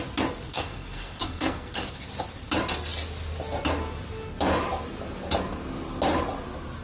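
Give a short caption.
Flat metal spatula striking and scraping a steel wok while stir-frying egg rice.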